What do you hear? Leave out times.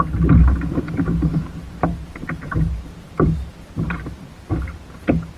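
Water lapping and slapping at the plastic hull of a Hobie kayak on light chop, with irregular sharp knocks and clicks from rod-and-reel handling during a fish fight.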